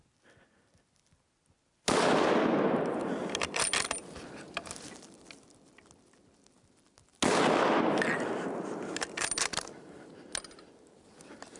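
Two rifle shots about five seconds apart. Each goes off with a sharp crack and then rolls away as a long echo lasting several seconds, with a few sharp cracks heard inside each fading echo.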